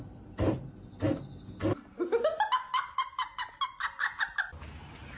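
A steady high tone with a knock about every half second, then a rising squeal that breaks into a fast run of high-pitched laughs, about six a second, ending a second before the end.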